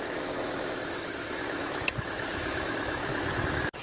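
Car engine idling steadily while stopped, with insects chirping in a fast pulsing rhythm over it; the engine sound cuts off abruptly near the end.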